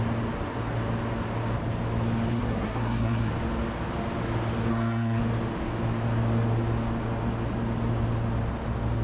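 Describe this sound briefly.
City ambience.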